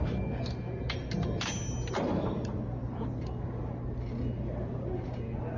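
Metal clanks from a cable machine during reps: a sharp ringing clank right at the start, a lighter ringing clink about one and a half seconds in, and another clank just after two seconds, over a steady low hum.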